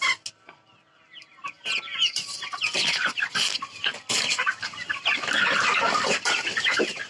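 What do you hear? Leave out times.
A large flock of Vanaraja chickens clucking and chirping together, with scattered light knocks.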